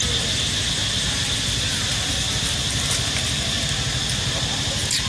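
Outdoor ambience: a faint, steady high insect drone over a low background rumble, with a few light clicks near the end.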